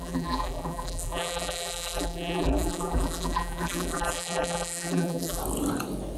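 Two long hissing breaths drawn in, about a second each, the first near the middle and the second a little later, with small mouth clicks between them, a reaction to the chili heat of a very spicy curry.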